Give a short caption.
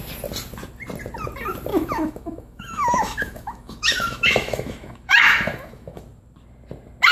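White Pomeranian puppies whining and yipping in short high glides.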